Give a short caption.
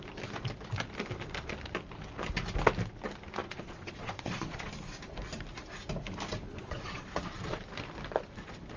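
Plastic sheeting and cloth crinkling and rustling under a litter of month-old puppies scrambling about in play, with many scattered crackles and light taps.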